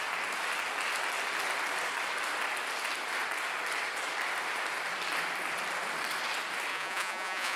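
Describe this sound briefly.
Concert audience applauding steadily.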